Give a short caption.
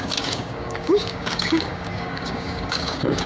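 Soft rustling and scraping of hands and tools in garden soil and plants.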